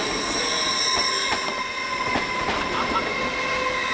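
Train running slowly on the track, its wheels squealing in several steady high tones, with repeated clicks as the wheels pass over rail joints.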